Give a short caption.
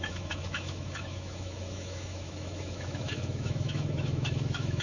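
Metal spatula and ladle scraping and clanking against a steel wok as rice vermicelli and bean sprouts are stir-fried, with a sizzle underneath and a steady low hum.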